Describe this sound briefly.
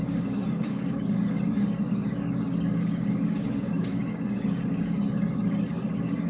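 Steady low rumbling hum of background noise inside a drainpipe, with a few faint scattered ticks; no air-horn blast stands out.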